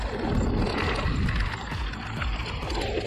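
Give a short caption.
Riding noise from a hardtail mountain bike on a leaf-covered dirt trail: tyres running over dry leaf litter and roots.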